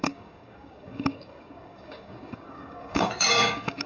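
A small spoon clinking against kitchen containers as a pinch of salt is added to a blender jar: a sharp clink just after the start, another about a second later, then a short clatter and a few more clinks near the end.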